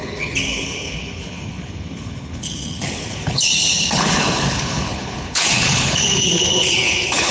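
Badminton rally: racket strings striking the shuttlecock in several sharp cracks starting about three seconds in, with sneakers squeaking on the court mat, echoing in a large hall.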